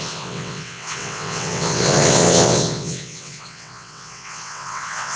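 A motor vehicle's engine passing: a low hum with a hiss that swells to its loudest about two seconds in, then fades away.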